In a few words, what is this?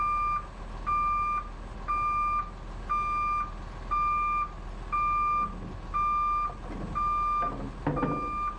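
backup alarm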